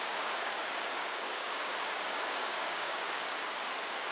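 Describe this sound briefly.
Several Concept2 air-resistance rowing ergometers running at once under racing effort.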